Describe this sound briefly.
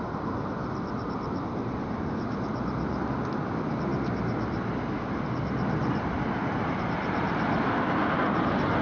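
Road traffic passing.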